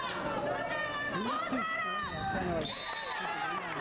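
Spectators and coaches yelling over one another during a wrestling bout, several raised voices at once, with a brief high steady tone, like a whistle, a little over two seconds in.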